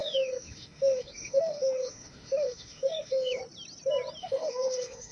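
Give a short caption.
Outdoor bird chorus.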